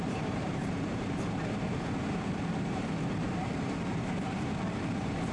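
Steady low rumble of engine and airflow noise heard inside the cabin of a Boeing 777-300ER on its landing approach.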